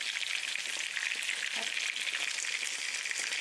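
Water at a rolling boil in a steel pot, bubbling and crackling steadily as pierogi cook in it.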